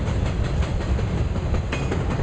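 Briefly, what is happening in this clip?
Auto rack cars of a freight train rolling past at a steady speed, their steel wheels running on the rails in an even, continuous rumble.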